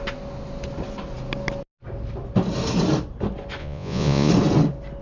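Scraping and rubbing of items being handled and shifted: a few light clicks, then two loud scrapes, each under a second long, after a brief cut-out about one and a half seconds in.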